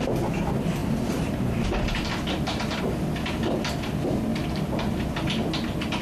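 Irregular clicks and taps of a computer keyboard being typed on, over a steady low room hum.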